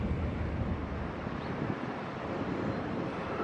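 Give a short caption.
Electric commuter trains moving through the platform. The motors whine in tones that climb in pitch as a train picks up speed, over wheel rumble and clatter on the rails.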